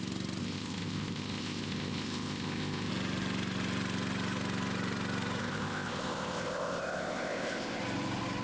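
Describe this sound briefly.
Ride-on lawn tractor engine running steadily while towing a paddock scooper over grass.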